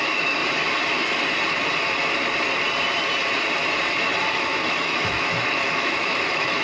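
Audience applauding, a dense, even clapping that cuts off abruptly about six and a half seconds in.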